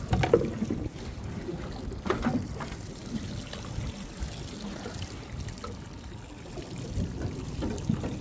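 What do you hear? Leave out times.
Water sloshing against a small boat's hull.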